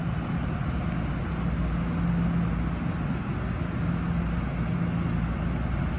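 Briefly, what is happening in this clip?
Train running past, a steady rumble with a low hum under it.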